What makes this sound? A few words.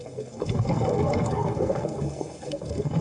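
scuba bubbles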